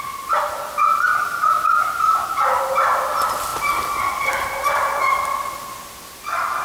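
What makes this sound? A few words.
hound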